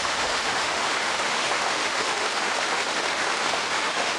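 Studio audience applauding steadily, a dense clatter of many hands clapping.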